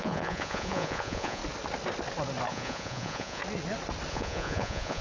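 Fell runners' footsteps on a dry dirt moorland path: scattered, irregular taps and scuffs, with faint distant voices.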